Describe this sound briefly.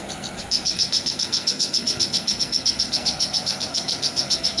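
Male strawberry poison dart frog (Oophaga pumilio) calling: a couple of single high chirps.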